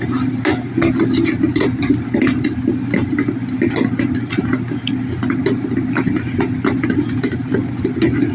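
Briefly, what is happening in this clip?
A dog working at an empty plastic peanut butter jar with its teeth and tongue.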